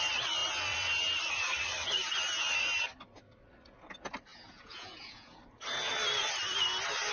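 Cordless angle grinder grinding steel: a harsh grinding noise with a high, wavering whine. It stops about three seconds in, a few light clicks follow, and it starts grinding again near the end.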